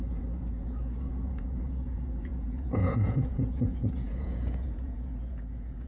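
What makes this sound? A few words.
machinery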